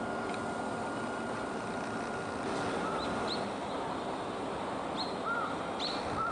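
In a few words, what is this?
train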